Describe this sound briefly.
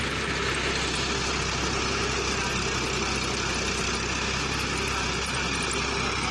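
Farmtrac tractor's diesel engine running steadily under load, driving a soil-loading machine that digs earth and throws it into a trailer, with a continuous rushing of flung soil over the engine.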